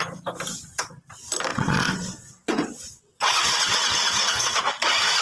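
Yamaha Mio Sporty scooter's single-cylinder four-stroke engine being started: several short, uneven cranking attempts, then it catches about two-thirds of the way in and runs loud and steady on the throttle. It is hard starting, needing gas just to fire, a symptom of the misfire being chased.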